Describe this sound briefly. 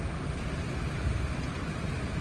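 Steady low rumble inside the cabin of an Airbus A380 on the ground, from its Rolls-Royce Trent 900 engines at low power and the cabin air conditioning, holding an even level throughout.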